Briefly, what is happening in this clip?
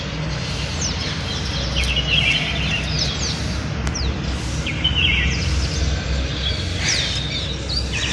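Birds chirping in short, scattered calls over a steady low rumble.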